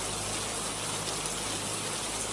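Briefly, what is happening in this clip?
Steady rain falling.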